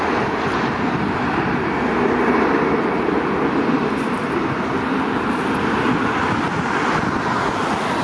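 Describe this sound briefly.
Airbus A320-214 jet engines (CFM56-5B) at takeoff power during the takeoff roll.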